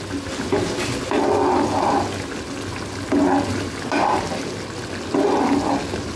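Metal spoon stirring a thick, simmering coconut-masala vegetable gravy in a non-stick kadai: short repeated scraping strokes over a low bubbling, with one sharp click of the spoon against the pan about three and a half seconds in.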